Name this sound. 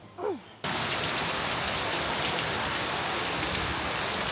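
rain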